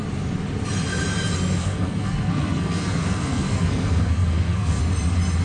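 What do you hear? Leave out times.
Double-stack intermodal freight cars of a CSX train rolling past on the rails with a steady low rumble.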